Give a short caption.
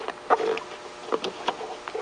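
Rubberized roofing underlayment being handled and pressed onto a skylight frame.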